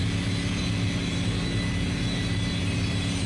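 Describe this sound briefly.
Steady, unchanging machine drone: a low hum with a thin high whine on top, holding the same pitch and level throughout.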